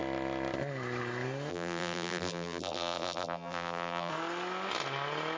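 Car engine and exhaust accelerating hard: revs held steady for about a second, then climbing and dropping back at each of three or four upshifts, with a short crackle at one shift near the middle.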